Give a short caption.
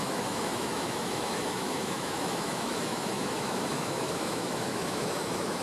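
Davis Falls, a large waterfall plunging into a narrow rock gorge: a loud, steady rush of falling water.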